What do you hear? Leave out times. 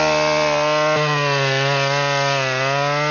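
Two-stroke chainsaw running at high revs as it cuts through a waterlogged fallen tree trunk.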